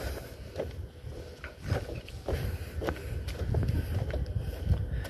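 Footsteps on a wooden boardwalk: a series of irregular soft knocks over a steady low rumble.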